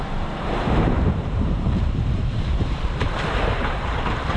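Seawater splashing and sloshing against the hull and outrigger of a small outrigger fishing boat, with wind buffeting the microphone.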